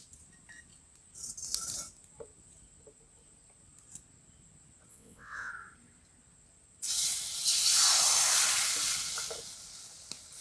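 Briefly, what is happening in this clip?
Rice batter for saru chakuli sizzling on a hot iron pan.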